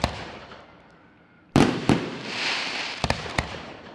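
Aerial firework shells bursting. There are a few sharp bangs at the start, then the loudest double bang about two seconds in followed by a hiss, and a few smaller pops near the end. Each bang trails off in an echo.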